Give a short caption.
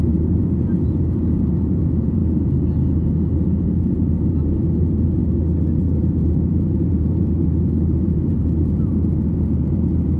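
Steady low cabin rumble of a jet airliner in flight, engine and airflow noise heard from a window seat.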